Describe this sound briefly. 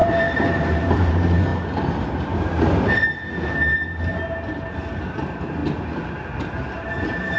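Bombardier M5000 light-rail trams, a coupled pair, moving slowly through curved pointwork.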